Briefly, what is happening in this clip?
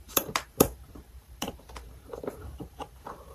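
Hex key turning a bolt into the gaming chair's metal backrest bracket.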